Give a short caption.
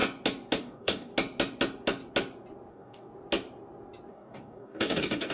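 The TIME/DIV rotary switch of a Tektronix 475 oscilloscope clicking through its detents as it is turned one step at a time.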